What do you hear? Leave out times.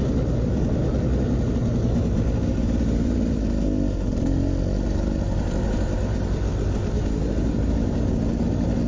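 Off-road vehicle engine running at a fairly steady speed under a constant low rumble.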